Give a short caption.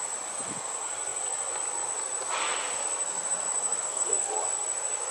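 Insects calling in the trees: a steady, thin, high-pitched drone that does not change, over faint background hiss.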